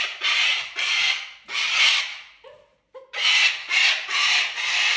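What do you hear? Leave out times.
A cockatoo and an eclectus parrot screeching at each other in a territorial squabble. There are three bouts of rapid, harsh squawks, each a run of several calls, with short pauses between the bouts.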